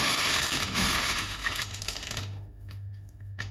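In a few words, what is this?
pasta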